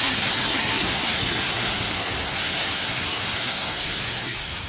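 Ocean surf washing onto a sandy beach: a steady rushing noise that eases off a little toward the end.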